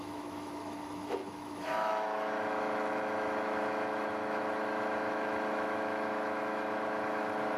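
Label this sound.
milling machine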